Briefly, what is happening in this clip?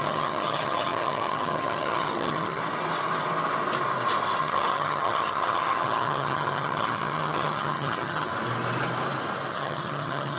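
A Tri-ang model goods train running past on the track, its wagons' wheels rattling steadily along the rails.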